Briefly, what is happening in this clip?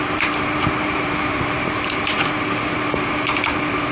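Typing on a Razer BlackWidow Ultimate mechanical keyboard with clicky Cherry MX Blue switches.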